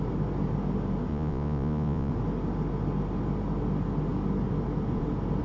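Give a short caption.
Steady low drone and hiss of background noise, unchanging, with no distinct sounds standing out.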